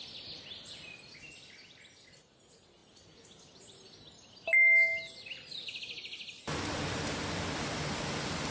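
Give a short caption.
Small birds chirping and trilling.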